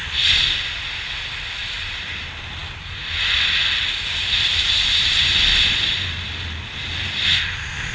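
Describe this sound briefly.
Wind rushing over a helmet camera's microphone under an open parachute canopy.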